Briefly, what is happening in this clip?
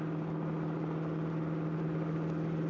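Small helicopter flying overhead.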